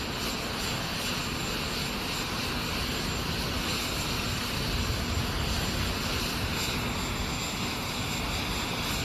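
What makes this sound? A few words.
jet engine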